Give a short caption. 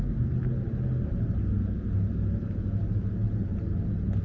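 Steady low rumble of a motor vehicle's engine, wavering slightly in strength.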